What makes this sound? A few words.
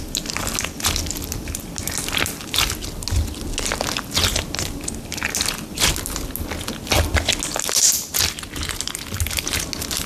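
slime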